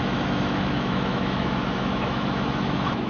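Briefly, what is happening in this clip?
Crane engine running steadily while a timber beam hangs from it.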